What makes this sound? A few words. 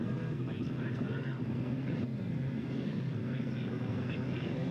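motorcycle engine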